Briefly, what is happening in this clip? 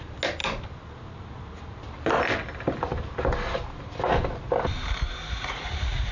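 Knocks and clatter from handling hard 3D-printed plastic hydrofoil parts and tools, in a series of short sharp hits.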